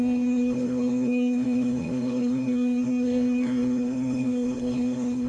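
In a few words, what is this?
woman's voice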